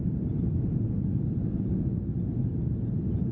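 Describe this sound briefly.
Airliner cabin noise heard from a window seat over the wing: the jet engines and the rolling airframe give a steady, even low rumble as the plane moves along the ground.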